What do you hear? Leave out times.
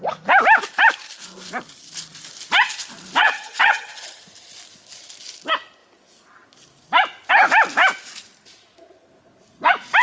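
Puppies yapping: short, high-pitched barks in quick runs of two to four, starting and stopping again and again.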